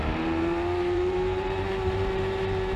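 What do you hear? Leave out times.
600cc supersport race motorcycle engine at high revs, heard from onboard.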